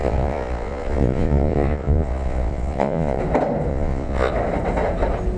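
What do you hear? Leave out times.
Freight train running, heard from on board between the wagons: steel wheels rumbling on the rails with a constant rattle and clacking.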